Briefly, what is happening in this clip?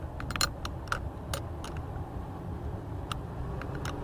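Ratcheting wrench clicking in short, irregular runs as it turns the clamp nut on a car battery terminal.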